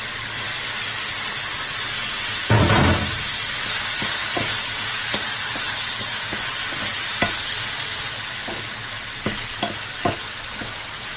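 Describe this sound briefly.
Ground pork and courgette flesh sizzling steadily in a frying pan while a wooden spoon stirs and scrapes through it, knocking lightly against the pan again and again.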